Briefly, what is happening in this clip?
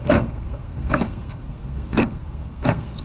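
Scissors cutting through an alligator gar's hard, bony scales and skin.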